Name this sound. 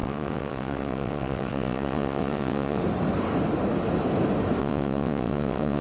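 vehicle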